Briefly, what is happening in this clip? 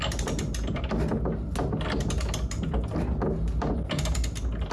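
Click-type torque wrench ratcheting on a socket.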